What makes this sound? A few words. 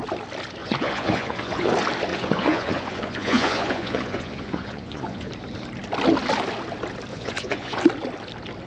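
kayak paddling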